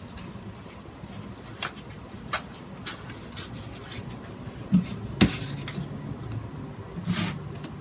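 Hands handling small objects: scattered light clicks and taps, two sharper knocks about five seconds in, and a brief rustle near the end, over a low steady hum.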